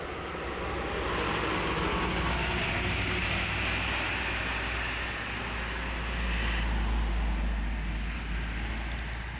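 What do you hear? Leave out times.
Passing motor vehicles.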